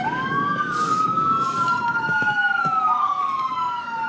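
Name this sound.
siren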